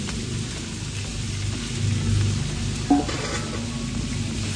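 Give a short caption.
Sliced onions frying in hot oil in a karahi, a steady sizzle as they go into the pan and are stirred.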